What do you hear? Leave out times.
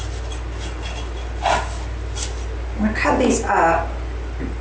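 Artificial pine branches rustling and crackling as they are handled and pushed into a candle ring, in scattered short bursts with a few sharper snaps.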